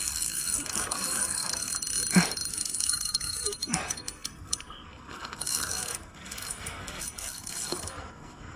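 Spinning reel being cranked in stretches against a hooked fish, its gears giving a high whirring with fast clicking; the whir drops out briefly about halfway through and again near the end. A sharp knock about two and a half seconds in, and a smaller one a second and a half later.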